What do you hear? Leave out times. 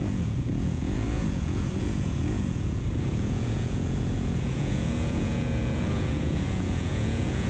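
Several dirt bike engines running together, revving up and down, their pitches rising, falling and overlapping.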